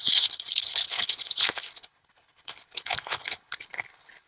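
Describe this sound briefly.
Wrapper of a 2024 Topps Big League baseball card pack being torn open.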